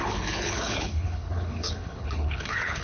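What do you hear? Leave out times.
Steel skimmer clinking against a steel pot as it stirs bubbling water.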